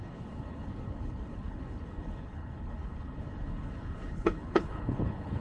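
Steady urban street noise: a low rumble of road traffic, with two sharp clicks a quarter second apart about four and a half seconds in.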